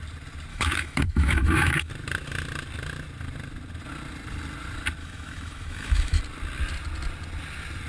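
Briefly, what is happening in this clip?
Dirt bike engine running and revving while riding a rough dirt trail.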